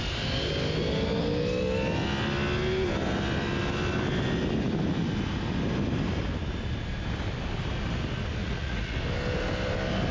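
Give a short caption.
Yamaha MT-10's crossplane inline-four engine on its stock exhaust, under way, with the revs climbing in several runs and dropping back between them. A steady rush of noise lies under it.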